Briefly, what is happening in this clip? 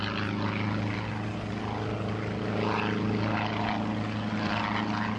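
Schweizer 300C piston-engine light helicopter flying past.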